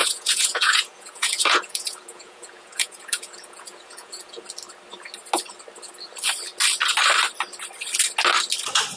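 Aluminum foil tape crinkling and rustling in short, scattered bursts as strips are handled and smoothed down onto cardboard, with a pause of a few seconds midway.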